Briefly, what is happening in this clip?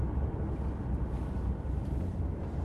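DAF XF 106 truck's diesel engine running steadily, heard from inside the cab.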